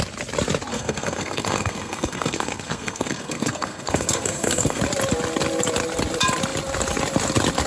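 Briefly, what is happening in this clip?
A kitchen knife chops onion on a wooden cutting board in a run of quick knocks.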